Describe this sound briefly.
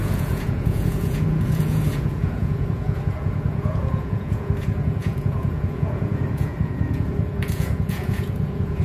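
Steady low mechanical hum.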